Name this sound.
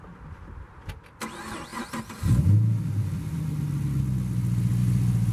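car engine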